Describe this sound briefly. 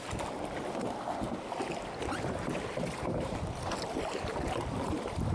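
Kayak paddle blades dipping and splashing through the sea water in irregular strokes, with drips and water lapping at the hull.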